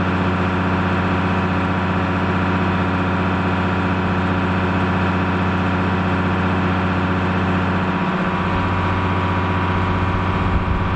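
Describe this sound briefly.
Big farm tractor diesel engines running at a steady speed, an even deep hum that barely changes.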